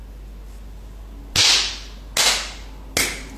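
Three sharp cracks about a second apart, each dying away quickly, over a faint steady hum.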